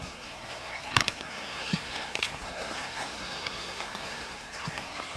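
Low hiss with a few light knocks and clatters, the loudest nearly one and a half seconds in, as a baby handles a long-handled broom.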